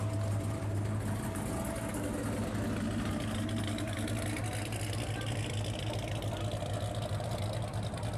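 A car engine idling steadily with a constant low hum, and crowd voices in the background.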